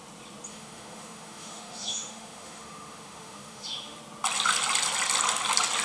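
A film soundtrack played over a hall's speakers: quiet indoor ambience with a couple of faint high chirps, then about two-thirds of the way in an abrupt cut to loud rushing water washing against a bank.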